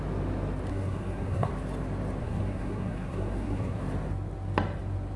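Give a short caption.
Kitchen knife slicing through Vietnamese pork roll (giò lụa) onto a wooden cutting board.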